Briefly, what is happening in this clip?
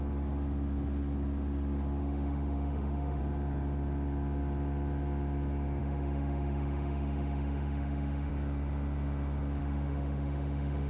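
Motorboat engine running at a steady speed, with an even, unchanging drone.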